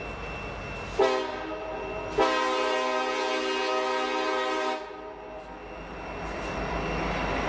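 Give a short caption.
Diesel locomotive air horn sounding its crossing signal in long blasts.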